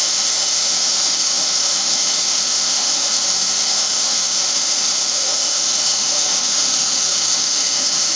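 Steady, even hiss with a low mechanical hum beneath it, without clatter or rhythm: an incense-stick making machine's motor running while the machine is not extruding.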